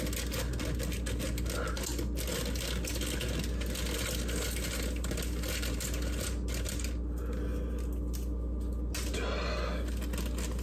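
Plastic cake-mix bag crinkling and tearing as it is handled and opened: a dense run of small crackles and rustles that thins out about six and a half seconds in.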